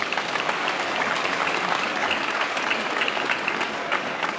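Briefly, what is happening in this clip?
Crowd applauding: a few scattered claps.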